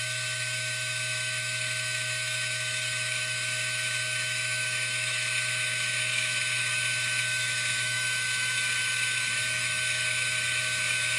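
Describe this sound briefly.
Small CNC router's high-speed spindle with a fine end mill running with a steady whine as it cuts through a translucent sheet.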